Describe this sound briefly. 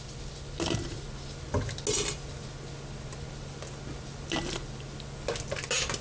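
A serving utensil scraping in a pot and knocking against glass mason jars and a plastic canning funnel as beef tips and gravy are spooned into quart jars: scattered sharp clicks between several longer scraping stretches.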